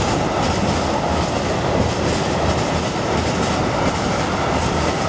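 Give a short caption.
Freight train of open gondola wagons passing close by at speed: a steady rumble of wheels on rail with a rapid clatter of wheels over rail joints and a faint high whine.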